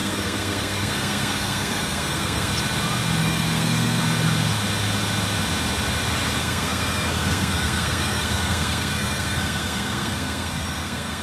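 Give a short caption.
A low steady hum with a haze of hiss.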